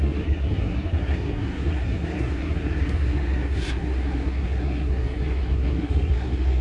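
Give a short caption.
Steady low engine drone, with crows cawing now and then.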